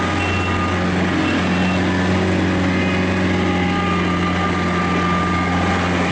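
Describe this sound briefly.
2005 John Deere 110 tractor loader backhoe's 43 hp diesel engine running steadily while the hydrostatic-drive machine is driven around.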